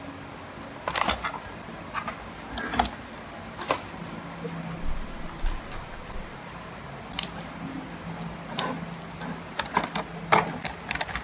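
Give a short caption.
Scattered clicks, taps and light knocks of hands working on a partly disassembled laptop's plastic case and parts.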